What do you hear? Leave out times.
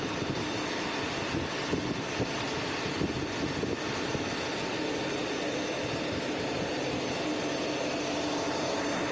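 Copper-wire winding machines with many spindles running together: a steady mechanical hum and whir with several constant tones in it, unchanging throughout.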